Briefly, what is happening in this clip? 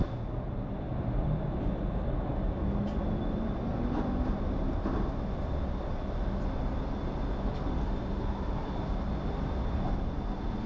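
Low-floor light rail tram running: a steady rumble of wheels on rail with a faint, steady high whine.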